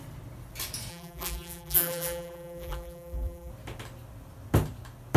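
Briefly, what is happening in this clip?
Scattered light clicks and taps as a crow pecks at a whole apple and steps about on a wire cage top.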